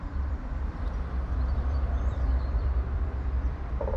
all the mornings of the ... - apr 19 2013 fri